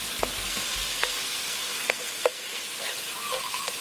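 Garlic-and-chili sauce sizzling as it fries in a pan while a slotted metal spatula stirs it, with a few light clicks of the spatula against the pan.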